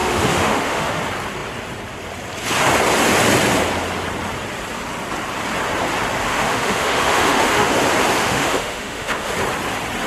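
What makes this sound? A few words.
wind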